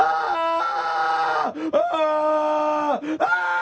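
A person screaming three long, drawn-out cries, each held and then sliding down in pitch, in imitation of the screaming shoppers in a TV commercial.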